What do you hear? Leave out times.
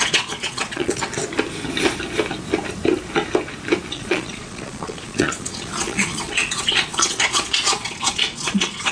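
Close-miked eating: wet chewing and lip smacking on tomahawk steak and asparagus, a steady run of small sticky mouth clicks with a few soft low thuds.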